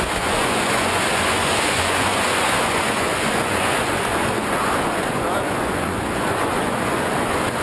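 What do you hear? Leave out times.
Steady, loud wind rushing over the camera's microphone during a tandem parachute descent under an open canopy.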